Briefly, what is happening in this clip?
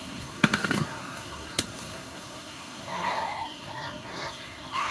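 Chickens calling on and off, with a few sharp clicks or knocks.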